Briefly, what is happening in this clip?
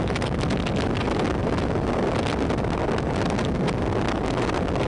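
Wind rushing steadily over the microphone on a moving motorcycle, with the motorcycle's engine running underneath.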